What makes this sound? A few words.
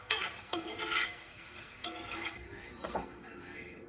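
frying pan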